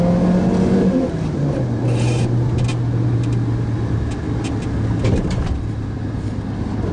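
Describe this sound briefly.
Mitsubishi Pajero Mini's engine heard from inside the cabin, pulling uphill on a winding road.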